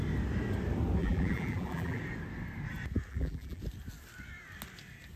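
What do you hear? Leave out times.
Birds calling again and again over a loud rush of wind on the microphone, with a few light clicks.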